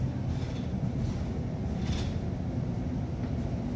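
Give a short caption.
City bus engine and gearbox running on the move, heard from inside the passenger cabin: a steady low drone with a faint whine that rises and falls, and scattered light clicks and rattles. The owner says it doesn't sound right and suspects an engine or gearbox problem.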